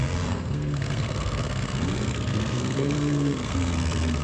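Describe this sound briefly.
Several junk race cars' engines revving, several at once, their pitch climbing and dropping repeatedly as they accelerate and back off.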